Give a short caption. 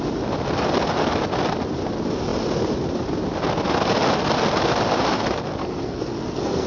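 Wind rushing over the microphone of a camera mounted on a hang glider in flight.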